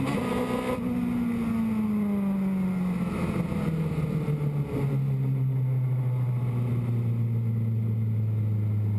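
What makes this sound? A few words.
race car engine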